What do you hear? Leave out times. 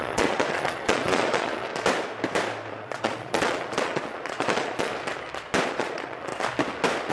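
New Year's fireworks going off, a dense, rapid crackle of overlapping bangs and pops.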